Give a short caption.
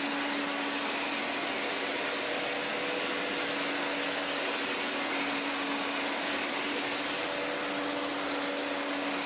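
Hoover Power Scrub Elite carpet cleaner with its hard-floor attachment running over a hard floor: a steady motor whine over a rush of suction.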